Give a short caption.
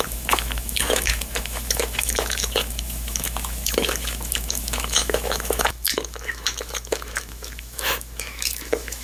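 Close-miked eating sounds: cream pasta noodles slurped up and chewed, with many small wet mouth clicks.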